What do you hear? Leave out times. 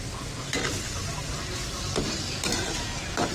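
Ground meat sizzling in a metal wok while a metal spoon stirs it, clinking and scraping against the pan.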